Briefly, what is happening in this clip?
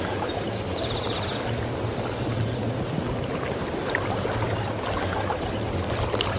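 River water rushing and splashing steadily, with a steady low hum underneath.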